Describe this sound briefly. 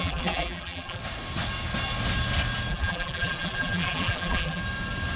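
Coal train's hopper cars rolling past, wheels clattering over the rail joints.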